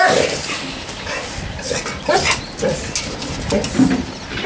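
A dog barking: one loud bark right at the start, then a few shorter, quieter barks.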